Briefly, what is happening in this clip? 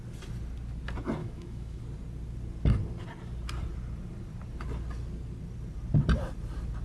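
Knocks and light clicks from a metal Carl Zeiss Standard microscope part being handled and turned by hand, over a steady low hum.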